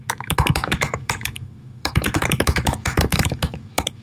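Computer keyboard being typed on quickly, two runs of rapid key clicks with a short pause of about half a second between them.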